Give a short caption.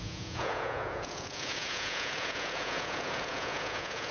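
Pearls pouring from a stainless-steel scoop into a steel hopper full of pearls.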